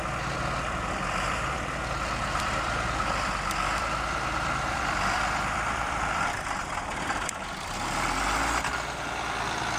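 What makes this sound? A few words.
tractor engine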